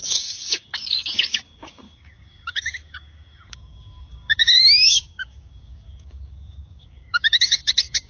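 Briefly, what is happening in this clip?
Baby macaque calls for its mother: high, whistling arched coos and quick rising squeals.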